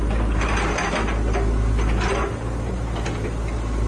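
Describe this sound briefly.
Sany mini excavator's diesel engine running steadily under load while the boom, arm and bucket are worked hydraulically, with frequent sharp knocks and clanks as the arm and bucket move.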